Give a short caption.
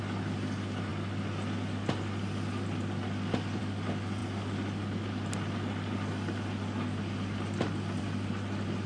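Reef aquarium equipment running: the pumps give a low, steady hum over a soft wash of moving water, with a few light clicks.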